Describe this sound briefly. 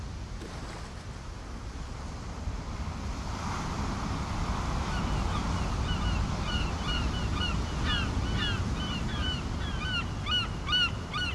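A flock of birds calling over a steady low rumble of wind and surf.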